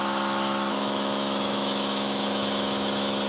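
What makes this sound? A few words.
pump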